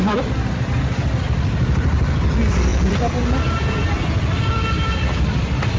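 Street traffic on a busy market road: a steady rumble of passing cars and motorbikes. Brief thin tones sound in the second half, and voices are faint in the background.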